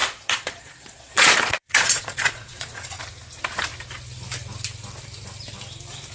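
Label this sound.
strikes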